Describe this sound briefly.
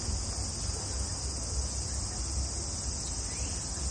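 Steady chorus of insects in the park's trees, a constant high-pitched drone without breaks, with a low rumble beneath it.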